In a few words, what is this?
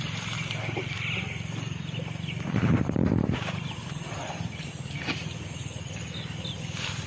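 elephant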